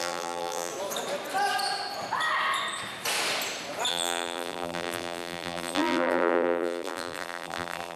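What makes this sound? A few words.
buzzer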